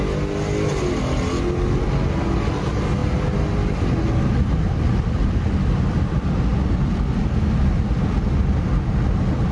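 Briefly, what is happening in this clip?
Dodge Challenger Scat Pack's 392 (6.4-litre) Hemi V8 heard from inside the cabin.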